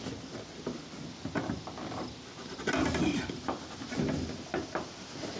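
Scattered light clicks and knocks of sheet-metal roofing being handled and shifted into place, the loudest a knock about two and a half seconds in.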